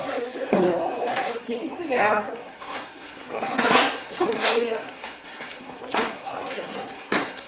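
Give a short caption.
Family voices talking quietly in the room, with rustling of packaging and wrapping paper and a few sharp clicks or knocks.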